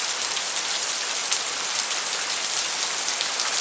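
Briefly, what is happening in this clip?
Steady rain falling: a dense, even hiss of countless drops, brightest in the high end, unchanging throughout.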